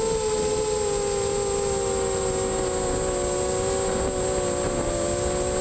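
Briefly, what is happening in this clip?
Eachine Racer 250 FPV quadcopter's motors and propellers whining.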